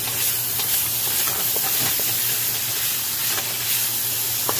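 Diced pork sizzling in hot oil in a pan while a wooden spatula stirs it, with a few short scrapes and taps of the spatula against the pan.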